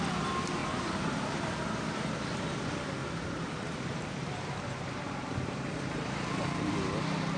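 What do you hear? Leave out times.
Steady background noise of road traffic.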